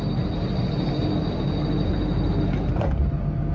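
Changi Airport Skytrain, a rubber-tyred Mitsubishi Crystal Mover people mover, running as it pulls out of the station, heard from inside the car: a steady rumble with a high motor whine, and a short knock about two and a half seconds in.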